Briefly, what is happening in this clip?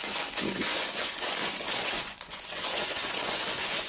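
Plastic wrap crinkling irregularly as hands handle plastic-wrapped bundles of diamond-painting drill bags.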